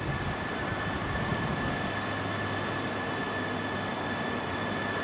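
E3 series 0 and E5 series Shinkansen train arriving slowly at a platform: a steady rumble and hiss with a steady high tone, growing slowly louder as the train draws in.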